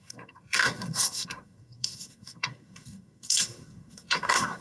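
Pages of a picture book being opened and turned by hand: a few short paper rustles and handling clicks.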